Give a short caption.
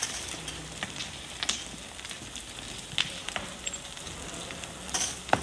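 Sand and gravel being dug and scraped by hand.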